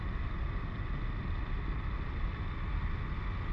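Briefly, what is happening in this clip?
KTM 1090 Adventure's V-twin engine running steadily while the motorcycle is ridden at an even pace.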